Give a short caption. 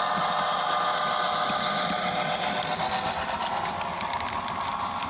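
HO scale model GP8 diesel locomotive with a sound decoder, pulling covered hopper cars past: a steady diesel engine sound with small-motor and wheel noise that swells as the train passes and fades as it moves away.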